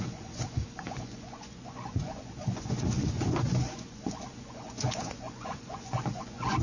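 Guinea pigs in their cage making short, irregular low calls and scuffling noises, in clusters that are loudest about three and a half seconds in and again near the end.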